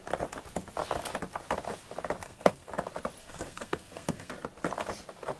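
A cat digging in its litter tray: a quick, irregular run of scratching and rattling of the litter granules under its paws, with one louder knock about two and a half seconds in.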